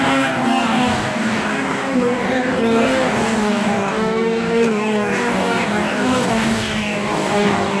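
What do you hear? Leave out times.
A field of stock cars racing past on a short oval, several engines running hard at once, their pitch rising and falling as each car goes by.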